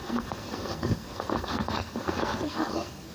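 Small plastic toy pieces and their packaging being handled: a quick run of light clicks and rustles that dies down near the end.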